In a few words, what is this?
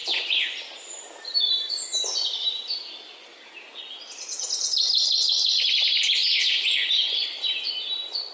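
birds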